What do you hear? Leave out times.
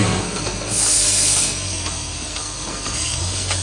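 Robotic milking machine working under a cow.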